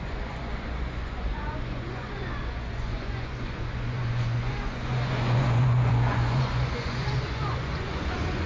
Yonghe District, New Taipei City - soundwalk
Environmental Noise, Busy traffic noise, Sony PCM D50 + Soundman OKM II